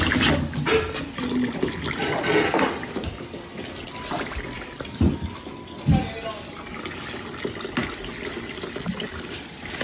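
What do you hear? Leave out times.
Water sloshing and trickling in a plastic-lined foot-soak tub as herbal powder is tipped in and stirred by hand, with the plastic liner crinkling. Several sharp knocks or splashes break through.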